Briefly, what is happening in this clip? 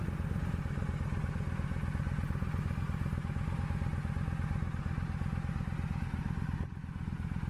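2007 Yamaha V-Star 1300's V-twin idling steadily through its gutted stock exhaust, an even deep pulse.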